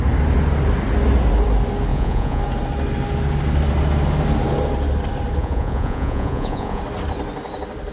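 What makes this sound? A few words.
bus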